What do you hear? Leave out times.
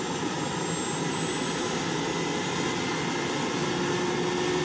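Small model turbine engine of a radio-controlled Mi-24 Hind helicopter whining, its pitch climbing slowly and its sound growing louder.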